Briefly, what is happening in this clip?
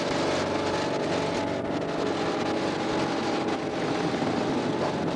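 Potato hopper's conveyor floor running with a load of potatoes, its drive machinery giving a steady mechanical drone over a rumbling noise.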